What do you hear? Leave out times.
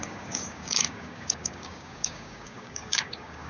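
Handling noise close to the microphone: scattered clicks and light knocks.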